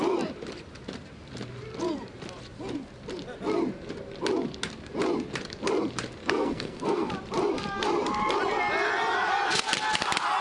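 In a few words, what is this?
crowd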